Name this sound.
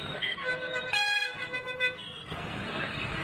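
car horn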